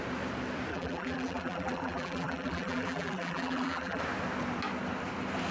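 Steady low hum of a boat's engine heard from on board, over a wash of wind and water noise. A single sharp click about four and a half seconds in.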